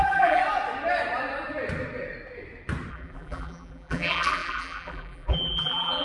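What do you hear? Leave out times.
A basketball bouncing and thudding on a wooden gym floor during play, with players' voices calling out through most of it and echoing in a large hall. A few short high squeaks cut in along the way.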